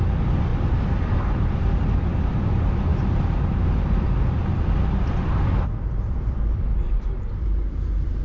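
Steady road and tyre noise with engine rumble heard from inside a moving car's cabin. The higher hiss drops abruptly about five and a half seconds in, leaving mostly the low rumble.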